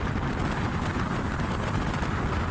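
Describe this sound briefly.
Wind rushing over the microphone of a moving motorcycle, with the Honda Splendor NXG's 100 cc single-cylinder engine running steadily underneath.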